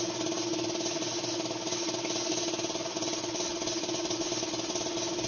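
A machine running steadily: a constant pitched hum that does not change.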